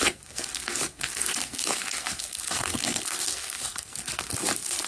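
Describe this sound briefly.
Hands squishing, folding and stretching a large mass of mixed slime.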